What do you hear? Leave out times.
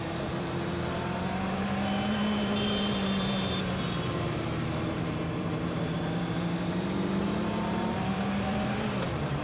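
A 1997 Honda CBR600F's inline-four engine running under way among many other motorcycles, loud throughout. Its pitch rises and falls again and again with the throttle and gear changes.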